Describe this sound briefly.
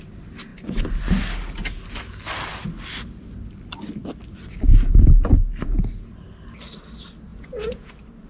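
Rustles, clinks and knocks from handling a bowl and spoon as rice is tipped into leftover ramen broth.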